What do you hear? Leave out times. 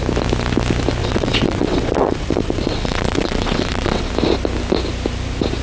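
Scattered soft knocks, clicks and rustles of a costumed child sitting back down in a chair and settling.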